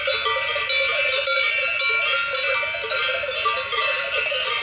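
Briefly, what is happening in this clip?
Many cowbells on grazing cattle clanking at once, an unbroken many-voiced jangle of overlapping bells of different pitches.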